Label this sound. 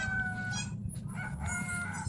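animal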